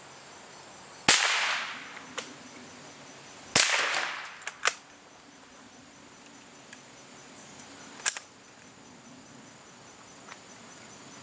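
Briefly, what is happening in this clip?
Winchester Model 67 single-shot bolt-action .22 rifle firing high-velocity .22 rounds.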